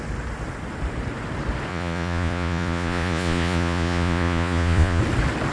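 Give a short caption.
Vehicle driving on a wet dirt track with heavy wind buffeting the microphone, a steady low rumble under a rushing hiss.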